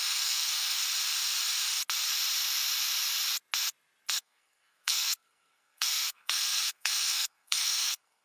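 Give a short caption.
Steady hiss of a torch flame heating a steel knife blade to draw its temper.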